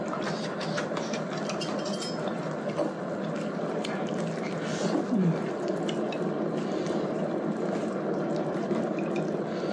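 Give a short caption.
Broth bubbling at a steady boil in an electric hotpot, with scattered clicks of chopsticks against the pot and eating sounds.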